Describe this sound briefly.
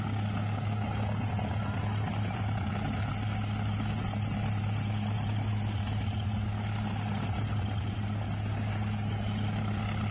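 HAL Dhruv Advanced Light Helicopter running steadily overhead: a loud, even beat of the main rotor with a steady high whine on top.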